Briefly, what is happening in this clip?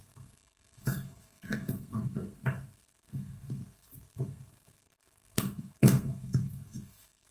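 Plastic K'nex pieces clicking and rattling as they are handled and snapped together, in irregular clusters.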